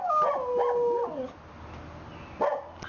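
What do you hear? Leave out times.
American cocker spaniel howling.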